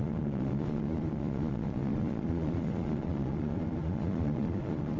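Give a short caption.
Steady engine and airflow noise inside the cabin of a Boeing 777-200ER powered by Rolls-Royce Trent 895 engines, heard as an even low rumble that holds its level throughout.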